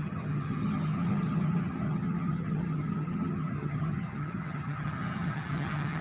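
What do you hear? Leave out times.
Busy city road traffic at rush hour: a continuous mix of vehicle engines and tyres.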